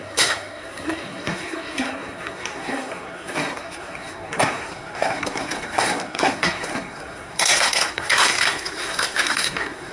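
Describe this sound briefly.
Kitchen handling sounds: a spoon clinking and scraping in a ceramic bowl among chocolate pieces.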